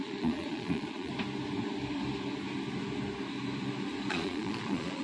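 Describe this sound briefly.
Kobelco hydraulic excavator running while it digs its bucket into an earth dam bank, engine and hydraulics going steadily.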